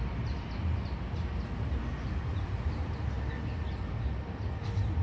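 Outdoor ambience: a small bird calling in runs of short, high, falling chirps, about four a second, over a steady low rumble.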